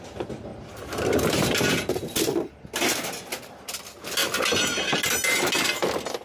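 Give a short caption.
Scrap metal, including lengths of metal tubing, being pulled out of a pickup truck bed and thrown down: repeated irregular clanging and crashing impacts, some in quick clusters.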